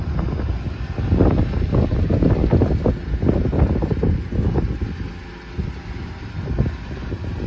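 Wind buffeting the microphone in uneven gusts, easing briefly a little past the middle.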